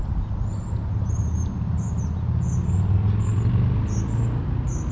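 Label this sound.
songbird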